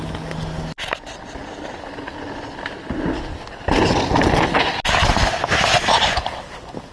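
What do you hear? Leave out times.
Mountain bike rolling fast over a dirt forest trail, picked up by a camera mounted on the bike: tyre rumble, rattling and wind noise with many sharp knocks.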